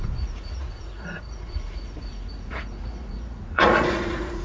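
A casserole dish being set into a gas grill: a few light knocks, then one sharp clank about three and a half seconds in that rings briefly as it dies away.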